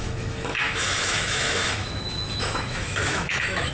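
Clicking and scraping of small plastic and metal parts as a PTZ dome camera's lens module is worked on with a small screwdriver, in two short stretches, about a second in and just after three seconds.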